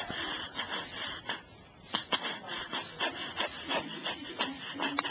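Scratchy rubbing on the microphone, a quick run of short rasping strokes, about three a second, with a brief pause about two seconds in.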